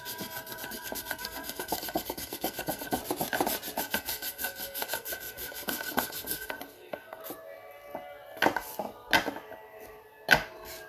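Rapid, evenly repeated scratchy rubbing strokes that fade out about seven seconds in, followed by three or four sharp clicks.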